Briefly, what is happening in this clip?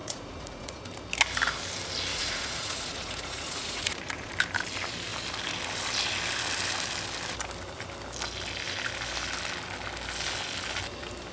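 Eggs cracked onto a hot flat-top griddle and frying with a light crackle.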